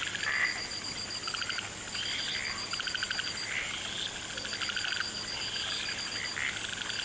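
Frogs calling in a chorus: short rattling calls and rising chirps repeating about once a second, over a steady high-pitched trill.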